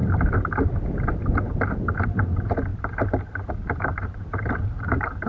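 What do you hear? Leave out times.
Choppy water slapping against the plastic hull of a Mako 12 Angler pedal kayak: a rapid, irregular patter of sharp slaps and clicks. Under it, wind rumbles on the microphone.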